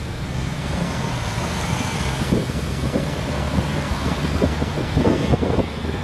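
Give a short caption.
City traffic heard from inside a moving taxi: a steady low engine and road hum.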